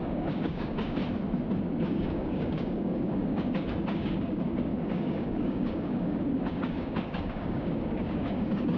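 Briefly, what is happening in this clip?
Passenger train running at speed, heard from inside a coach: a steady rumble of wheels on rails with irregular clatter and knocks from the rail joints and the rattling carriage.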